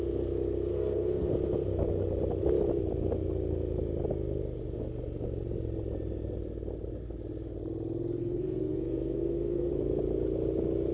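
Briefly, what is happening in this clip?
Honda NC700's parallel-twin engine pulling at low revs on a dirt track.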